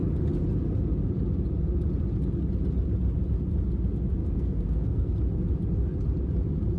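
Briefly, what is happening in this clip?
Steady low rumble of an Airbus A320 heard from inside the passenger cabin: engine and airflow noise.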